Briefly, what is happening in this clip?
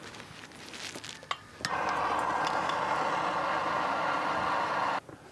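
Ratchet and socket clicking and clanking on rusted exhaust flange bolts as they are worked loose.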